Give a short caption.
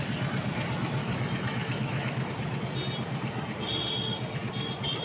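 Passenger train coaches rolling past with a fast rattling rhythm of wheels on the track, and brief thin high squeals at times.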